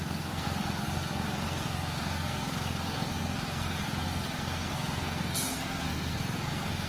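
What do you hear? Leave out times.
Diesel engine of a boom-crane truck idling steadily with a low, even pulse.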